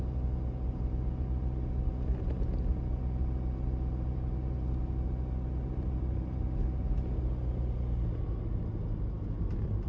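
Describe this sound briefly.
Car driving at steady speed on an open road: a steady engine hum with tyre and road noise.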